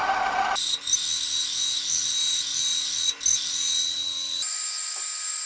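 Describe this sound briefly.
Drill bit in a milling machine cutting dowel holes in a Mazda 20B rotary engine's cast-iron housing.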